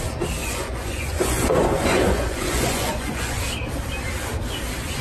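A paper towel being rubbed over the stainless steel cooking grates of a Weber Genesis II gas grill, wiping up grill-stone grit, with a sharp clack a little under two seconds in.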